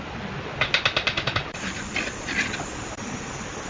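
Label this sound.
trowel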